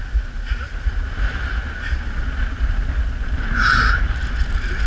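Strong wind buffeting the microphone on a boat, a heavy rumble, with a steady thin whine behind it and one short, louder sound about four seconds in.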